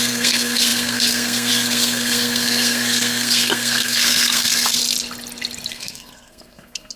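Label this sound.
water tap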